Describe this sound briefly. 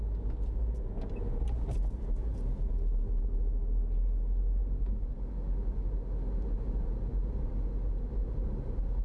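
Inside a MINI hatchback's cabin.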